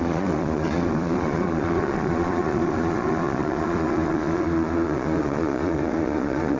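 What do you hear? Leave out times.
Metro train running through a tunnel, heard from inside the carriage: a steady rumble of wheels under the whine of the traction motors. The whine rises in pitch as the train gathers speed.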